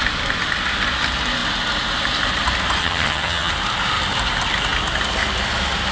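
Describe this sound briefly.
Model train rolling along the layout's track.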